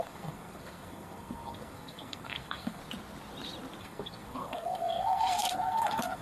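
Hens drinking and pecking from an enamel pot: scattered faint pecking clicks, with a brief hen note at the start and one drawn-out hen call, slightly rising, beginning about four and a half seconds in and lasting under two seconds.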